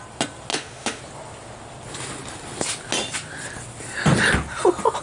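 A shovel whacks a hard, rotten lemon once, a loud dull impact about three-quarters of the way in, after a few light sharp clicks. It sends the lemon flying.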